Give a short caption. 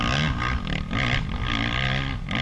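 Dirt bike engine revving hard under load on a steep hill climb, its pitch rising and falling several times with the throttle and gear changes, growing a little fainter as the bike pulls away uphill.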